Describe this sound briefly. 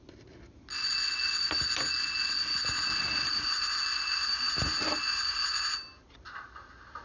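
Model locomotive with Stanton motor drives running under radio-throttle power.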